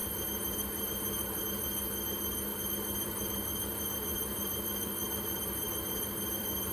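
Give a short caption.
Hisense front-loading washing machine running in its spin cycle: a steady motor hum with a constant high whine, holding the same pitch throughout.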